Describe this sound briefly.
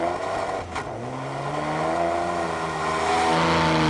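Ferrari 599 GTB's naturally aspirated 6.0-litre V12, on factory exhaust, running on a chassis dyno. It revs up and drops back several times as it is taken up through the gears.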